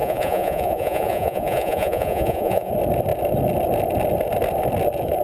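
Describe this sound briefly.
Mountain bike rolling over a rough dirt trail, heard through a bike-mounted action camera: a steady, muffled rushing of wind and tyre noise with uneven low bumps and rattles from the ground.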